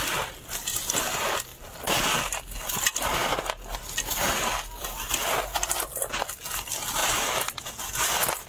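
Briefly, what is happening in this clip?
Close-up crunching of a person biting and chewing packed shaved ice.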